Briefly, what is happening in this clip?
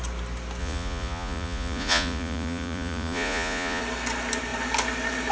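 A handful of sharp clicks and knocks as an electric kettle and other kitchen things are handled and set down on a counter.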